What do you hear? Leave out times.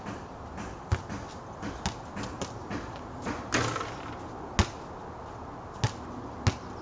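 Basketball bouncing on an outdoor court.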